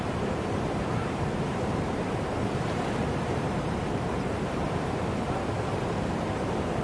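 Fast river current rushing over and around rocks: a steady, even wash of water with no breaks.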